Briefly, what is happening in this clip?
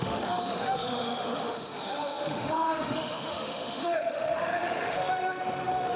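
Basketball bounced on a wooden sports-hall floor during live play, with sneakers squeaking and players calling out, all echoing in the large hall.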